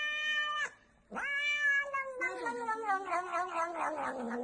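A cat meowing in long, drawn-out calls. A steady held call stops about half a second in, and after a short pause a longer call slides down in pitch and turns wavering near the end.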